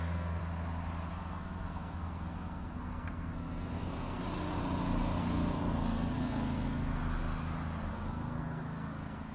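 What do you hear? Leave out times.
Heavy diesel engine of a tri-drive logging truck idling with a low rumble.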